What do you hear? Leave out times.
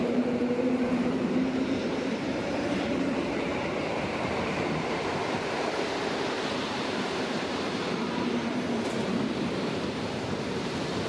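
Electric multiple unit suburban train pulling away.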